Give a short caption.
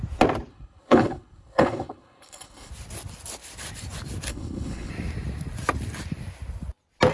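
Butchering beef ribs on a wooden cutting board.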